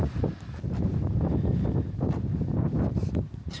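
Wind buffeting the microphone, an uneven low rumble that swells and fades, with a few brief clicks, the clearest near the end.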